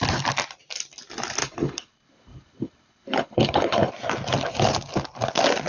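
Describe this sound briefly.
Foil trading-card packs and a blaster box's cellophane wrap crinkling and tearing as they are handled and opened.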